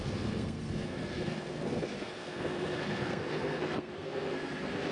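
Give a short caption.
Agusta-Bell AB212 military helicopter: the two-bladed main rotor beats loudly with the turbines running as it hovers low.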